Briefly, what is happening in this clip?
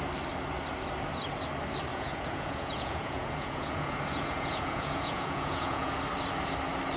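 Airbus A320 jet engines running at taxi power.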